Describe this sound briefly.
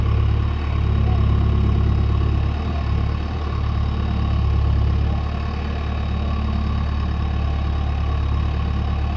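Case 851EX backhoe loader's diesel engine running under load as the machine hauls itself up a steep dirt bank with its backhoe arm, its pitch and level shifting.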